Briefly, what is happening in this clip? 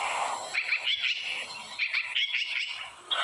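Birds chirping.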